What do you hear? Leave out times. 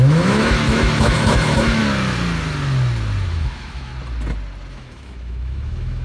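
2007 Subaru Outback 3.0R's flat-six through a Ferrita aftermarket exhaust: idling steadily.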